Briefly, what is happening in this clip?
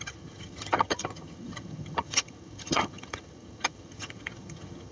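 Scattered clicks, taps and clinks of metal parts being handled and set in place, as the slotted metal work table is fitted to a benchtop belt and disc sander, with a few louder knocks.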